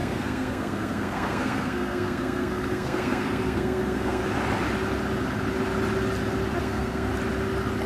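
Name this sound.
ship engine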